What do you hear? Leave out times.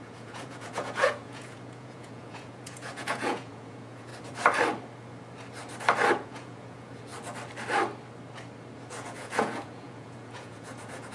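Kitchen knife slicing a tomato into thin slices on a plastic cutting board.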